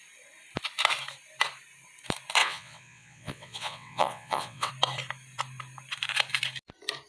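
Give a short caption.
Kitchen utensil sounds.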